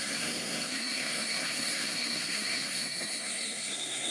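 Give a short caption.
Turbomeca gas turbine of a jet-powered Daihatsu Mira running.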